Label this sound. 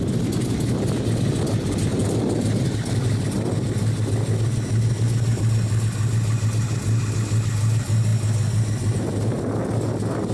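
car engine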